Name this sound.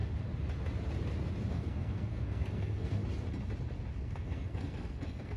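freight train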